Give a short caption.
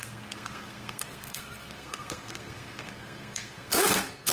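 Small metal clicks and ticks of tools and motorcycle engine parts being handled.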